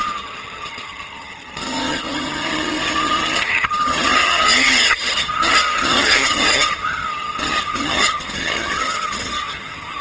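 Dirt bike engine revving up and easing off again and again as the bike rides a trail, loudest about halfway through.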